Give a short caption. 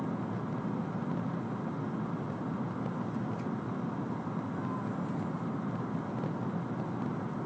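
Steady cabin noise of a Boeing 777-300ER in flight: the constant rush of airflow and GE90 engines heard from a window seat.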